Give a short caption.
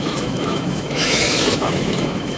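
A person eating: faint chewing and mouth smacks, with scattered sharp clicks and a couple of short hisses.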